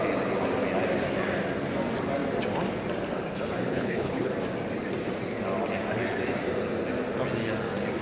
chatter before the concert, Rotermann Hall Tallinn
pre-concert talk in the large Rotermann grain hall
Tallinn, Estonia, 10 July 2011, 21:00